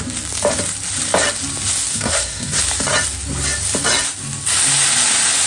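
Steel spoon stirring and scraping diced vegetables and dry spices around a hot kadhai, over steady frying sizzle. The spoon scrapes the pan about once a second, and the sizzle grows louder about four and a half seconds in.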